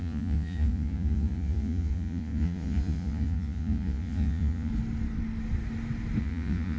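Road vehicle driving at a steady speed: a steady low rumble of engine and road noise with a constant hum.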